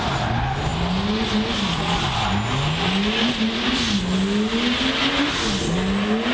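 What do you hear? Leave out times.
Drift car engine revving hard.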